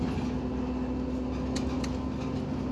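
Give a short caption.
Irisbus Citelis 18 articulated bus's Iveco Cursor 8 natural-gas engine idling steadily with a constant hum, and a few faint ticks scattered through it.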